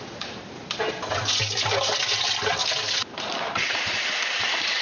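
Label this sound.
water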